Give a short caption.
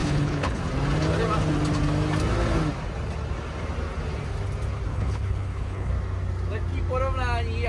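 Can-Am Maverick side-by-side's V-twin engine.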